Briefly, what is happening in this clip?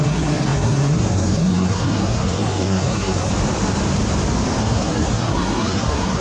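Heavy downpour of rain, a dense, steady hiss.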